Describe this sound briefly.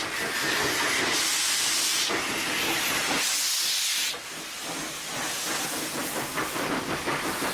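Beyer-Garratt steam locomotive starting a heavy freight train.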